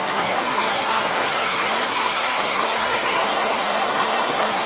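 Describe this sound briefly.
Airbus A350's Rolls-Royce Trent XWB jet engines running at taxi power: a steady jet hiss with a few faint, steady high tones through it.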